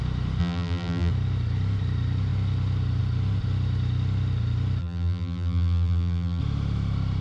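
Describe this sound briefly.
Yamaha XSR900's inline three-cylinder engine running at low revs, heard close up.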